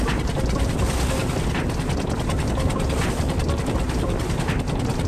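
Fishing trawler's diesel engine chugging steadily under way, with water splashing and rushing along the wooden hull.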